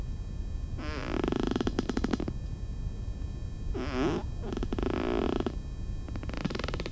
workum, het zool: marina, berth h - the city, the country & me: marina, sailing yacht, fender
contact mic on fender
the city, the country & me: july 9, 2011